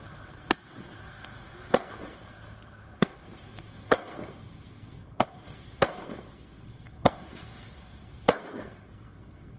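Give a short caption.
Zeus Fireworks 'Kaleidoscope' low-noise 25 mm firework barrage cake firing its shots one after another.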